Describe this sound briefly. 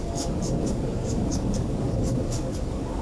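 Safety razor blade cutting lathered stubble on the upper lip and chin.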